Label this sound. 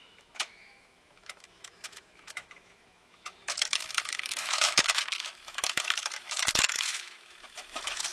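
clattering pieces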